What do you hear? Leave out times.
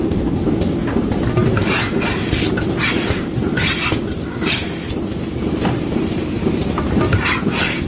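Milking parlour machinery running with a steady rumble, broken about a dozen times by short hissing bursts of air drawn into the milking cluster's teat cups as they are put onto the cows' teats.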